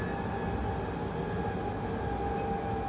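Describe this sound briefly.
Hankyu 8000 series electric train running, heard from inside the car: a steady whine from its Toshiba GTO-VVVF traction inverter and motors over the rumble of wheels on rail.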